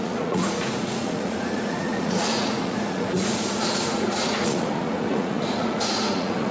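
P5000 semi-automatic volumetric filling machine filling two one-litre bottles through its air-powered rotary valve and diving nozzles. There is a steady hum, a sharp clack about half a second in, then short hisses of air every second or so as the pneumatic parts move.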